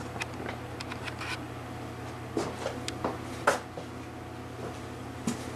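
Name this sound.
power drill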